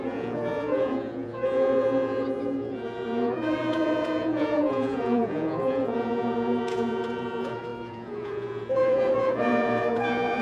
Xagħra, Malta - fiesta
summer fiesta in gozo/malta
a bit strange, fireworks are during the day
21 August 1996, 14:30